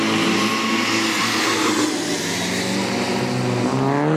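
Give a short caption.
Rally car engines revving hard and falling back again and again as the cars are driven sideways around the circuit.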